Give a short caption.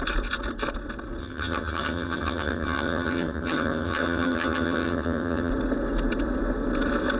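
Bicycle riding noise on a camera mounted to the rider or bike: steady wind rumble on the microphone and tyres rolling on asphalt, with frequent small clicks and rattles.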